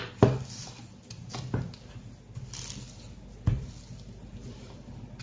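Wooden rolling pin rolling cookie dough flat through a sheet of plastic cling film, with light crinkling of the film and a few soft knocks as the pin is worked back and forth.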